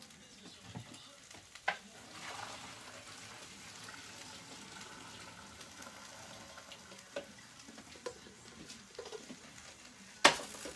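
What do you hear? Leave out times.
Vegetables sizzling steadily in a frying pan on the stove. There are a few sharp clanks of cookware and utensils.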